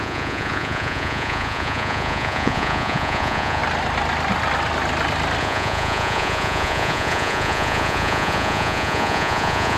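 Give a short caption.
Fordson Super Dexta tractor's three-cylinder diesel engine running steadily while working a two-furrow plough, with a few faint clicks late on.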